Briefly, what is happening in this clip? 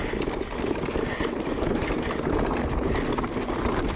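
Mountain bike ridden fast down a dirt trail.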